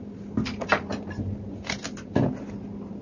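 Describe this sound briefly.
Hot oven-roasted eggplant and peppers sizzling with a steady hiss as chopped tomato is spooned over them in a glass baking dish.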